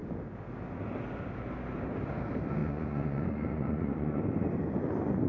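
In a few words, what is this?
wind noise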